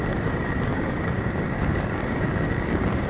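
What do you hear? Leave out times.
Electric motor and propeller of a GWS Slow Stick RC park flyer, heard from its onboard camera in flight: a steady high whine over a heavy rumble of wind and airframe vibration.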